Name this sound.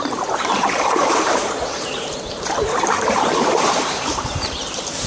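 kayak paddle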